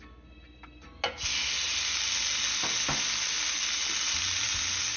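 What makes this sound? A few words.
frying meat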